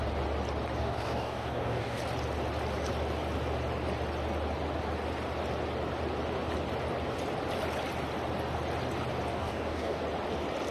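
Steady rushing of river current flowing past, with a few faint ticks.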